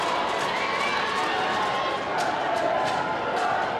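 Football stadium crowd: a steady din of many voices with scattered shouts and calls, at a moderate level.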